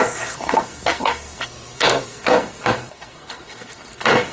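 A leather knife roll unrolled on a wooden butcher-block table and things set down on the wood: about seven separate knocks and thuds.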